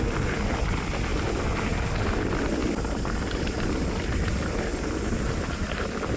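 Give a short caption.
Mountain bike rolling down a rough dirt trail: wind buffeting the camera microphone over a steady rumble of tyres on dirt, with scattered rattles and clicks from the bike.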